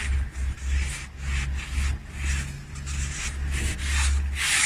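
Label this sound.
rag rubbing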